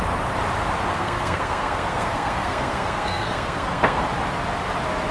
Jinning Township, Kinmen County - At the lake
Birds singing, Wind, In the woods
Zoom H2n MS+XY
金門縣 (Kinmen), 福建省, Mainland - Taiwan Border